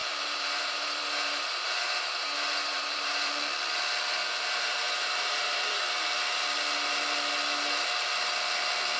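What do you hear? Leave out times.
Milling machine running with an end mill cutting a radius into cast-iron castings: a steady machining noise with a constant spindle hum.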